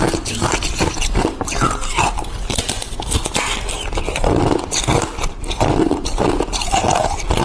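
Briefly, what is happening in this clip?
Thin clear ice being bitten and chewed, a dense, unbroken run of sharp crunches and crackles.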